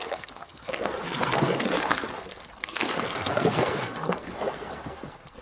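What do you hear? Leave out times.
Oars rowing an inflatable boat.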